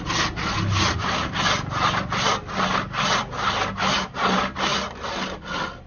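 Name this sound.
hand saw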